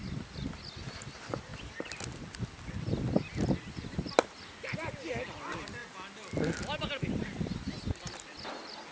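Players' voices calling across a cricket field, with one sharp crack about four seconds in: a cricket bat striking the ball.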